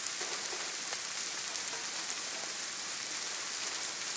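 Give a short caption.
Soft, steady rain: an even hiss of many small drops, with the odd single drop tick standing out now and then.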